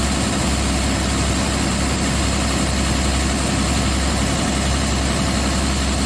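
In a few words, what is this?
boat engine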